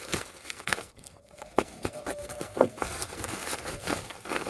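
Thin black plastic mailer bag crinkling and rustling as it is pulled open by hand, a dense run of sharp crackles.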